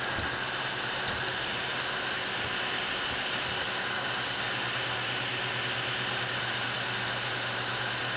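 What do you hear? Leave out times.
Desktop PC cooling fans, the graphics card fan among them, running with a steady whirring and a low hum.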